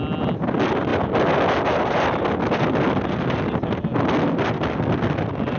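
Wind buffeting the microphone from an open window of a moving vehicle, mixed with engine and road noise: a loud, steady rush that rises and falls a little.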